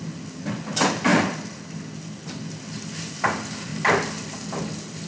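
A metal utensil clinking and scraping against a stainless steel saucepan as minced beef is stirred to brown, a handful of sharp knocks, the loudest about a second in. A steady low hum runs underneath.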